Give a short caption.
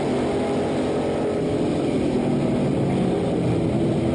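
Dirt-track race car engine heard from inside the cockpit, running loud, its revs rising and falling several times as it laps the track, with the other race cars' engines around it.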